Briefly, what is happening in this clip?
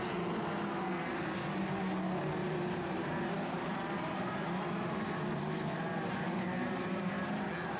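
Several speedway midget race car engines running together on a dirt oval, their pitches rising and falling as the cars go through the turns.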